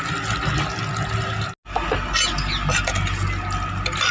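A spoon stirring and scraping thick curry in a clay pot, with several short scrapes and knocks in the second half, over a steady low hum.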